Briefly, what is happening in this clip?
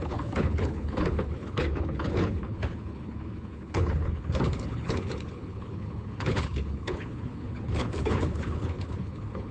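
Front-loader garbage truck with a carry-can cart-tipping arm, its diesel engine running while the hydraulic arm grabs and tips a trash cart, with repeated sharp metal clanks and knocks.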